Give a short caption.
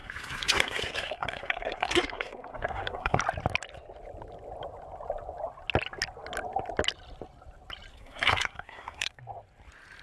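River whitewater rushing and splashing around a kayak, with frequent sudden splashes and knocks.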